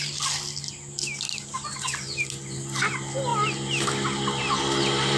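A flock of hens clucking and giving short calls as they crowd in to feed on scattered grain. A steady humming tone grows louder near the end.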